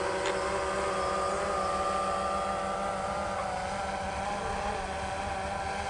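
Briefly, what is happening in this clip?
DJI Phantom 3 Professional quadcopter's propellers whining: a buzz of several pitches that waver slightly, growing slowly fainter as the drone flies off across the lake.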